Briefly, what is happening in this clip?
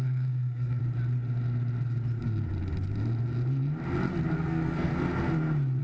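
Car engine under load, heard from inside the cabin while lapping a racetrack.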